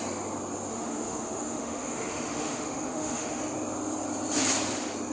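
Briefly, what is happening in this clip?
Inside a moving road vehicle: steady engine and road rumble with a rattling body, a thin high whine and a few brief clatters from bumps.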